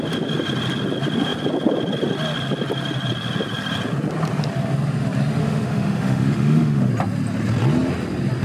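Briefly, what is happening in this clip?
Off-road 4x4 trial vehicle's engine revving up and down again and again in short bursts, working the vehicle over the course obstacles.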